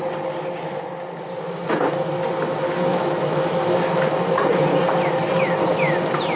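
Light rain hiss under a steady buzzing hum. A sharp click comes about one and a half seconds in. In the last two seconds there is a quick series of short, falling bird chirps.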